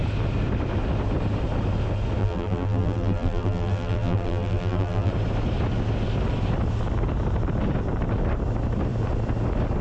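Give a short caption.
Touring motorcycle cruising at road speed: a steady engine drone buried in heavy wind noise on the microphone.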